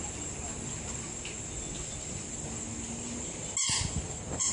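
Steady high-pitched drone of insects. Near the end it is broken by two loud, short calls, the second under a second after the first and briefer.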